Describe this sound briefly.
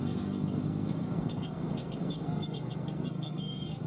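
Slow road traffic on a hill: motorcycle and car engines running steadily as vehicles creep past.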